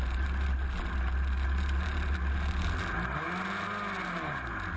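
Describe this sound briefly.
Midget race car engine heard onboard, running loud and steady.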